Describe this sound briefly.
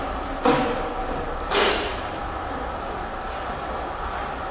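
Scattered knocks and clunks of brewing containers and equipment being handled, about seven in all.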